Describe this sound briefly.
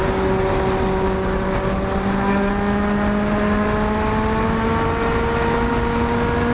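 Motorcycle engine running steadily while riding at speed, with wind rushing over the helmet-mounted microphone.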